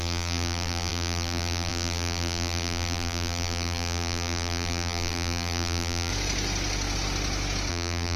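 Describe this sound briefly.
A Sonalika DI 50 tractor engine running steadily while driving a Deepak multicrop thresher, whose drum and blower add a steady whirring machine noise as it threshes.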